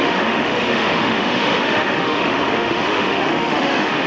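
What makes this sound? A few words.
freight train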